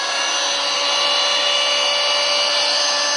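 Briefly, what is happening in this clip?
Maktec MT192 82 mm electric hand planer running and shaving wood.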